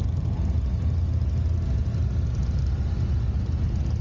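Touring motorcycle engine running steadily under way, a deep low rumble mixed with wind and road noise.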